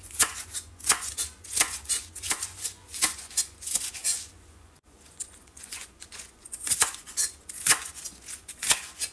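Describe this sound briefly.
Kitchen knife chopping leafy greens, napa cabbage and green onions on a wooden cutting board.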